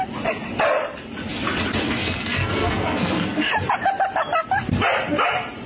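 A dog barking and yipping in short, uneven bursts, with a quick run of yips about three and a half seconds in.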